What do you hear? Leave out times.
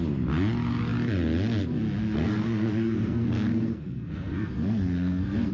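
Kawasaki motocross bike's four-stroke engine revving and pulling away.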